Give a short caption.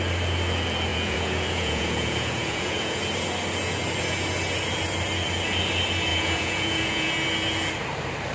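Traffic driving through a flooded street: motor vehicle engines running under a steady wash of noise.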